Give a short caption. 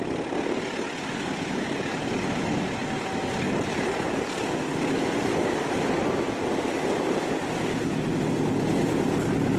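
Diesel-electric locomotive hauling a passenger train passes close by.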